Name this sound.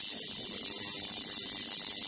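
tattoo machine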